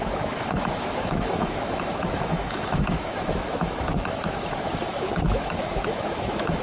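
Footsteps on a dirt-and-gravel trail, thumping about once a second with small sharp crunches between, over a steady low rushing background.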